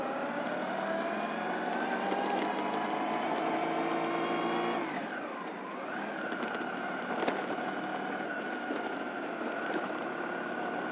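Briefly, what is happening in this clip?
Honda ST1100 motorcycle's V4 engine running under way.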